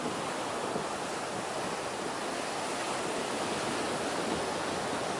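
Ocean surf washing up a flat sandy beach: a steady, even wash of small breaking waves.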